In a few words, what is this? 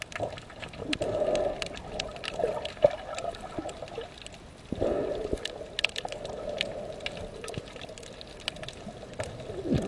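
water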